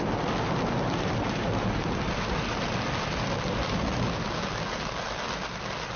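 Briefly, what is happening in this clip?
Thunder rolling over rain.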